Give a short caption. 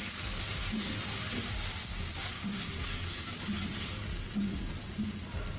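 Water sizzling in a hot cast-iron skillet as roasted wheat flour, ghee and sugar for ginger halwa is stirred with a silicone spatula.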